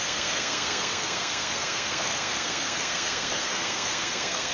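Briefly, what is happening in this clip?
Airflow rushing over a camera mounted on the wing of an L-39 Albatros jet in flight: a steady, loud hiss that does not change.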